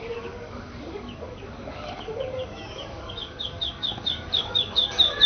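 Rapid high peeping chirps, about four a second, fading just after the start and growing louder again from about two and a half seconds in.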